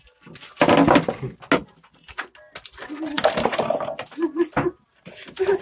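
Irregular rustling and clicking handling noises as a hooked fish held in a cloth is worked free by hand, with a few short low voice sounds.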